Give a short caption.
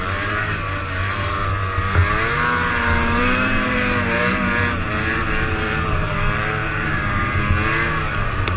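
Snowmobile engine revving up and down continually as the sled is ridden through deep powder.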